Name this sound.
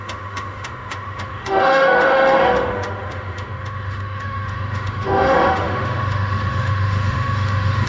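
train horn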